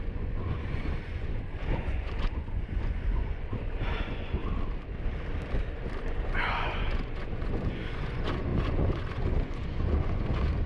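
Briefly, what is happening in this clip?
Wind rushing over the rider's microphone while riding a scooter, with the engine running steadily underneath as a low rumble.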